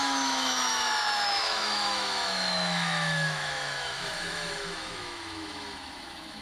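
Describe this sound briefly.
CNC router running.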